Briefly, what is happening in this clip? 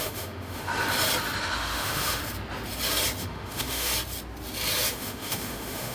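Scraping and rubbing at a Peugeot 206 1.4 diesel's intake manifold as thick, sludgy soot deposits, softened with petrol and clogging it badly, are cleaned out: irregular rasping strokes with occasional sharp knocks.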